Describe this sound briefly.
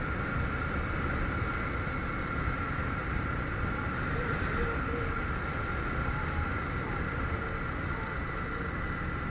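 Harley-Davidson Street 500's V-twin engine running steadily under way, mixed with wind and road noise as picked up by a helmet chin-mounted camera.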